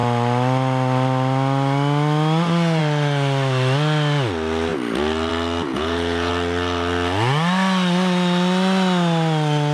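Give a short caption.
Stihl MS660 chainsaw, a big two-stroke saw, running hard while cutting into a large chestnut oak trunk, its engine pitch dipping and recovering as the chain loads up in the wood.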